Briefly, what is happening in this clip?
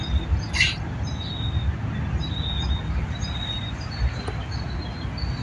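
Small birds chirping faintly.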